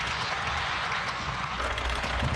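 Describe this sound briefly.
HO-scale model train coaches rolling past close by.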